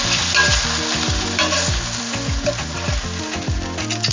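Chicken breast cutlets sizzling in oil in a hot cast iron skillet, with sharp clicks of metal tongs against the pan about a half and one and a half seconds in as the pieces are lifted out. The sizzle eases off toward the end.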